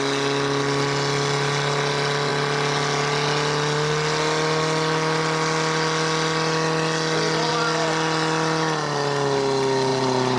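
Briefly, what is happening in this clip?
Portable fire pump engine running.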